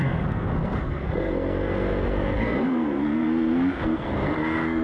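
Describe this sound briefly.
A Honda CRF250R's four-stroke single-cylinder engine being ridden hard on a motocross track, revving up and dropping back over and over as the throttle opens and closes.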